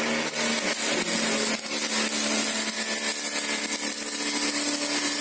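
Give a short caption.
A motor-driven machine running steadily, a continuous whirring hum with no breaks.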